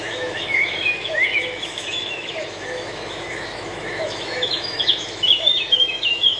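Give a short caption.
Small birds chirping in quick twittering bursts over a steady background hiss.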